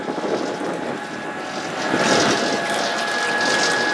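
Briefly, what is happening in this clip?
Empty stainless steel double ribbon mixer running, driven by its 15 HP SEW gearhead motor through a roller chain: a steady motor whine with mechanical running noise that swells and eases.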